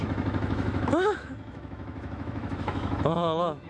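Yamaha sport motorcycle engine running, louder for the first second or so and then dropping back to a steady idle.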